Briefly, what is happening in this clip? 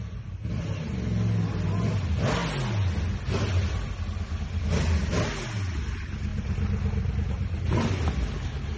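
Motorcycle engine being revved hard several times, its pitch climbing and dropping back between blips.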